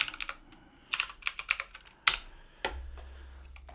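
Typing on a computer keyboard: two quick bursts of keystrokes, then a single harder key press a little after two seconds. A low steady hum comes in near the end.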